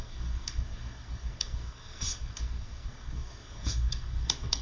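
A pen stylus tapping and scratching on a tablet while writing by hand: faint, irregular clicks and short strokes over a low steady hum.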